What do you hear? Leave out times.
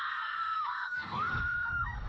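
A young woman screaming on a slingshot ride.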